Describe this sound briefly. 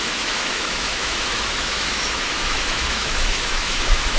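Steady rushing hiss of a waterfall.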